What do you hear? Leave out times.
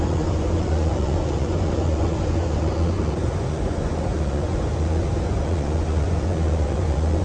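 Steady cabin noise of a Boeing 737-500 airliner in cruise: a constant rush of engine and airflow noise over a low hum.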